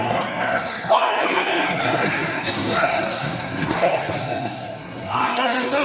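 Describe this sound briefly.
Basketball being dribbled on a hardwood gym floor during play in a large gym hall, with indistinct players' voices and calls.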